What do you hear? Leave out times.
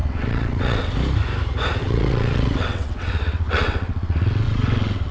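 Dirt bike engine running at low revs through a technical trail section, its pitch rising and falling as the throttle is worked.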